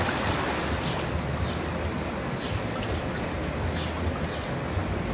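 A splash as a person drops into a hot tub right at the start, followed by the steady churning and bubbling of the tub's water.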